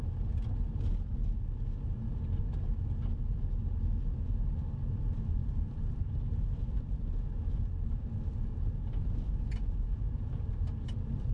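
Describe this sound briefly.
Car driving on a dirt road, heard inside the cabin: a steady low rumble of tyres and engine, with a few faint short ticks.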